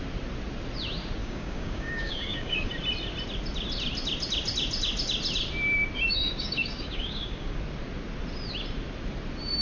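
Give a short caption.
Wild birds singing in a field recording.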